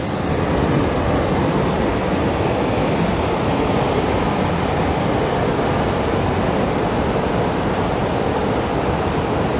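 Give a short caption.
Steady rushing of stream water, an even hiss with no breaks.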